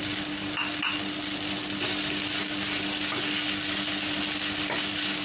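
Wooden spatula stirring and scraping spiced crushed beef in a nonstick frying pan while the mixture sizzles steadily, with a couple of sharp clicks about a second in.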